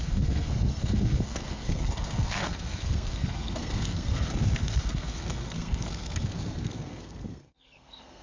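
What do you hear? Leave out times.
Outdoor ambience in two parts.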